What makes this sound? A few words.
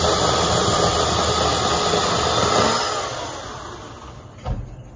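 chainsaw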